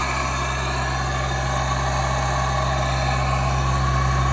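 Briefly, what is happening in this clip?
Engine of a trailer-mounted machine running steadily.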